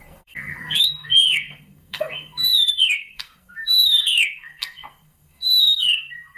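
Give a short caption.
Male white-rumped shama (murai batu) singing loud, varied phrases: rich warbling bursts with short pauses between them.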